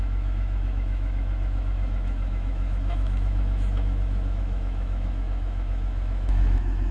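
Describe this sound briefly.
Diesel engine of heavy earthmoving machinery running with a low rumble, its pitch slowly rising and falling as it works.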